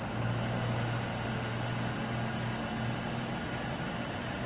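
Road traffic noise with a steady low engine drone.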